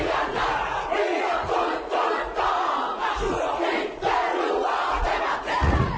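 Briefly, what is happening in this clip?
Haka performed by a large kapa haka group of men and women: massed voices shouting and chanting in unison.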